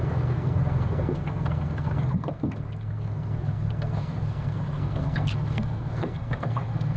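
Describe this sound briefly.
Boat motor running at low speed with a steady low hum.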